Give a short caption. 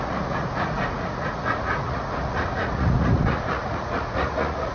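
NSW 32-class steam locomotive 3265 approaching in the distance, its exhaust beating in a quick, even rhythm of chuffs.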